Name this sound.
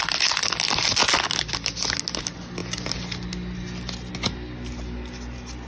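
foil wrapper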